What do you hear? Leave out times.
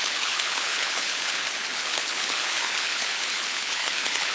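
Steady rain falling in a forest, an even hiss throughout.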